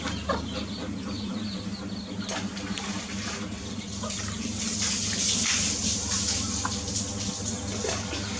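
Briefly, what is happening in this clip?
Hen and young chicks foraging, with the chicks peeping and the hen clucking, over a steady low hum.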